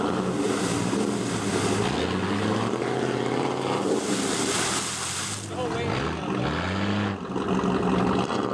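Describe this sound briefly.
Jeep engines revving in repeated rising surges under load during a tow-strap recovery, with mud tyres spinning and throwing mud in deep clay.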